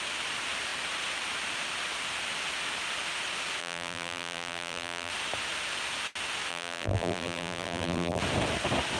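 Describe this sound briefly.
Raccoon clambering on a wooden chair and a hanging metal bird feeder.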